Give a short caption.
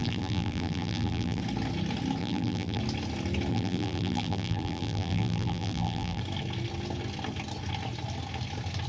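Guinea pig chewing cucumber: a rapid, continuous wet crunching of fine ticks, over a steady background hum.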